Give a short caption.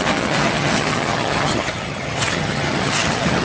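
Small sea waves washing in over a rocky, pebbly shore, a steady rushing that swells and eases, with a few short clicks among the stones.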